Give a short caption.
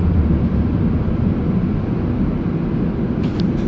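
City transit bus heard from inside the passenger cabin.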